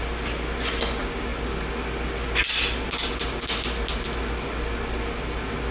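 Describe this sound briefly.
Light metallic clinks and taps as the steel shift shaft and shift cam are worked out of a MerCruiser Bravo sterndrive upper-unit housing.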